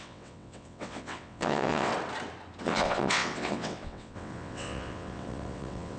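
Large plastic wheel-well liner being pulled free and dropped, landing with a loud clattering thud about one and a half seconds in, followed a second later by a few lighter knocks as it settles.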